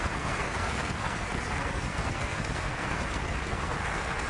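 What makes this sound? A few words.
audience applause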